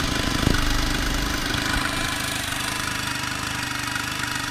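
Yamaha 15 hp four-stroke outboard engine running, briefly louder about a second in, then running steadily and a little quieter. It is running with no cooling water turned on to its water pump.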